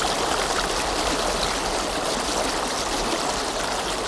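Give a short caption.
Water of a small waterfall and mountain stream splashing and running steadily over rocks.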